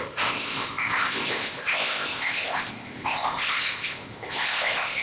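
Feet wading through shallow floodwater on a tiled floor, a slosh and splash with each step, a little more than one a second.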